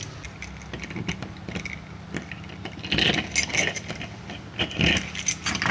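Metal door hardware being handled: a few faint clicks, then from about three seconds in sharper metallic clicks and rattles as a hand works a round doorknob.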